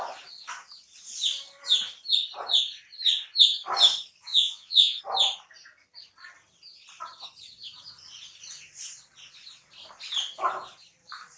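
Chickens calling: clucks with a run of short high chirps, about two a second, strongest from about one and a half to five and a half seconds in.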